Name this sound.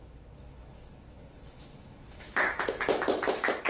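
audience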